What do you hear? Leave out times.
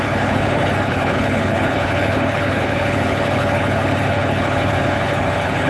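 Small gasoline engine of a Frontier OS23 portable bandsaw mill running steadily at idle, with an even hum and no change in speed.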